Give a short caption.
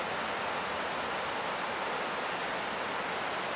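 Shallow, fast-flowing river rushing over and around stones: a steady, even rush of water that does not change.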